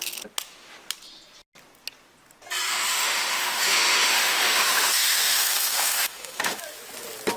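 Beaten egg poured onto a hot flat griddle, sizzling loudly for about three and a half seconds, then dropping to a quieter sizzle. A few sharp clicks come before it and near the end.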